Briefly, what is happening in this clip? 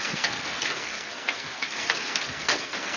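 Hail and rain pelting down: a dense, steady hiss broken by many sharp, scattered clicks of hailstones striking.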